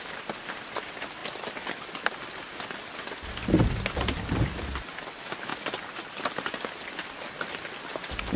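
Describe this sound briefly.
Rain falling steadily.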